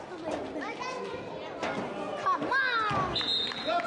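Players shouting and talking in an echoing gymnasium, with scattered knocks of a basketball and shoes on the hardwood floor. A brief shrill high tone sounds near the end.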